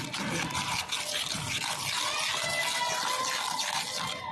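Wet henna paste squelching and clicking as it is stirred and kneaded by hand in a bowl, with water being worked into it.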